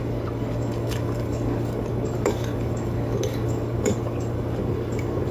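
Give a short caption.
Metal fork clinking against a plate while twirling spaghetti.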